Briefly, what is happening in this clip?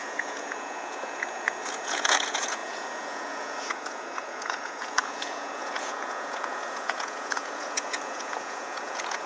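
Raccoons eating Ritz crackers: irregular crunching and clicking.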